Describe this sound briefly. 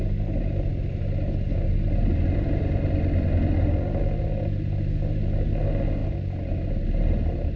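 Off-road vehicle engine running at low trail speed, its pitch rising and falling as the throttle opens and closes. Rattles and scrapes come through as it bounces over the rough dirt trail.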